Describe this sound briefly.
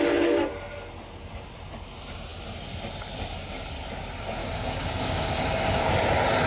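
Canadian Pacific 2816 Hudson steam locomotive's chime whistle.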